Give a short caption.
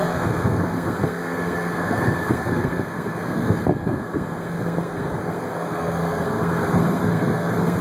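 Motorboat engine running steadily while the boat is under way, with a constant rushing noise over it.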